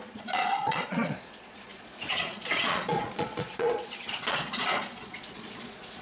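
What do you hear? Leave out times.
Dishes and a metal baking pan clattering and clinking as they are loaded into the wire racks of a dishwasher, in irregular knocks with short ringing.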